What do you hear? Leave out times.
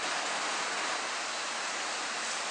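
DB Class 442 Talent 2 electric multiple unit moving along a platform under a large station train shed: a steady rush of train and station noise with thin, steady electric whines.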